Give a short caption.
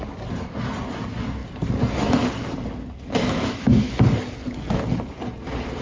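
A green epoxy sponge loaded with suds squeezed and worked by gloved hands in a basin of soapy cleaning liquid: wet squelches and crackling foam with sharper peaks at each squeeze.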